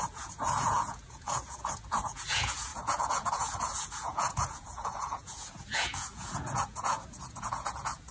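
Mechanical pencil drawing on paper: faint, irregular short scratching strokes of graphite as lines are sketched.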